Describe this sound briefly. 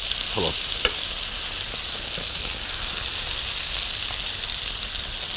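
Beef fillet medallions searing in butter in a hot frying pan: a steady high sizzle, with three sharp clicks.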